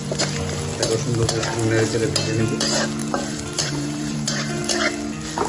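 Steel spatula stirring grated coconut, peas and spices frying in hot oil in an iron kadai. A steady sizzle runs throughout, with frequent scrapes and clicks of the spatula against the pan.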